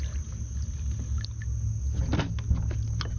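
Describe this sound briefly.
A steady low rumble with a continuous high, thin insect drone above it, broken by a few sharp clicks and knocks from the kayak and fishing tackle being handled.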